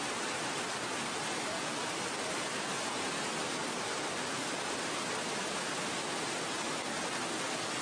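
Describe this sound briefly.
Waterfall on a flood-swollen river: a steady, loud rush of white water pouring down the cascade.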